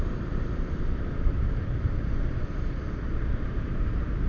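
A Bajaj Pulsar 150's single-cylinder engine running while the motorcycle is ridden on the road, buried under heavy wind rumble on the action camera's microphone. The noise is steady and deep throughout.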